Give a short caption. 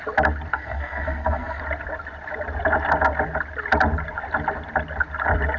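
Water sloshing and splashing against the hull of a small rowboat under way on choppy water, rising and falling in irregular surges, with frequent small knocks and a low rumble throughout.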